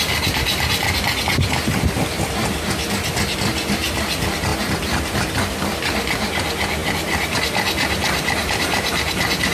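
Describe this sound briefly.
Pug bitch in labour panting fast and steadily while resting between puppies.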